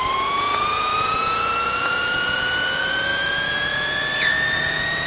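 Eurocopter EC135's turbine engine spooling up during start: a steady whine rising in pitch, its climb slowing toward the end.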